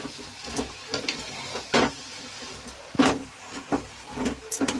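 Wooden spatula scraping and knocking against a non-stick kadhai as chunks of eggplant are stirred into the fried masala: irregular knocks, the loudest about two and three seconds in, with a quick cluster near the end.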